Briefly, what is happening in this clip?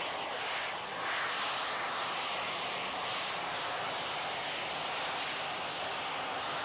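Jet car's turbine engine running while the car stands still.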